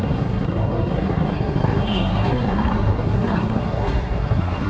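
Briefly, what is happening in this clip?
Motor scooter engine running while riding at town speed, with steady wind and road rumble on the mount-camera microphone. Several drawn-out engine notes sag slowly in pitch as the throttle eases, and there are a couple of brief knocks.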